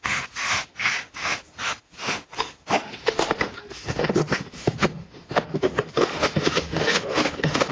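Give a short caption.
Close-up packaging handling: a cardboard box and plastic-wrapped items crinkling, rustling and scraping as they are unpacked and tipped into a plastic storage box, with small knocks of plastic. The sound comes in short edited stretches that cut off abruptly.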